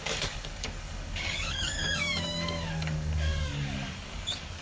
Wooden door gets opened